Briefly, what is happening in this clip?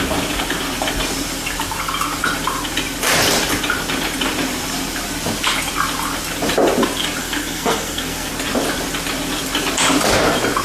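Kitchen handling sounds while making coffee: scattered knocks and clunks of cartons and a coffee carafe being picked up and set down on a granite counter.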